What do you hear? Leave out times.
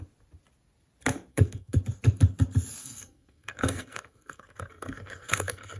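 Stiff plastic blister pack and cardboard backing card of a Hot Wheels toy car crackling and scraping as fingers grip and turn it, in irregular bursts with short pauses.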